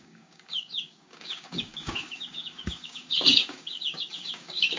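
Week-old chicks peeping: many short, high, falling peeps, sparse at first and thickening into a steady chorus from about one and a half seconds in. A couple of dull knocks sound in the middle.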